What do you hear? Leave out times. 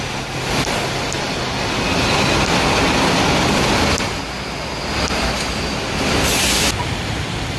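Diesel city bus and road traffic: a MAN A22 single-deck bus with ZF EcoLife automatic gearbox runs and drives past over several short stretches.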